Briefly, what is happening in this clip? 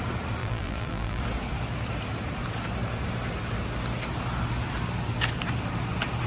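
Outdoor ambience.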